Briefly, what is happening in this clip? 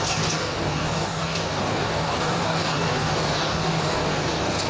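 Steady low background hum with traffic-like noise, a few faint voices in it and a couple of light metal clicks from hand tools and bolts.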